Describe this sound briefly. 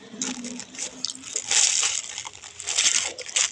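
A person chewing and crunching a fried cracker (krupuk) with a meal of rice cake in vegetable broth.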